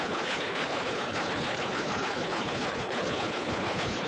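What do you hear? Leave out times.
Ex-South Australian Railways 520-class 4-8-4 steam locomotive running under steam, heard close from the train. Its exhaust beats mix with a steady, rapid clatter of wheels on rail.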